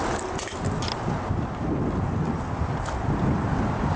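Steady outdoor rumble, with a few light clicks and rustles in the first second.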